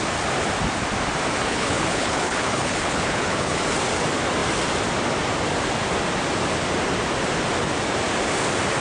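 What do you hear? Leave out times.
Heavy ocean surf breaking and washing among shoreline rocks.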